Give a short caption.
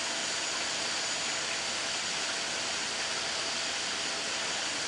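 Steady, loud rushing noise that does not change, with a faint high whine running through it.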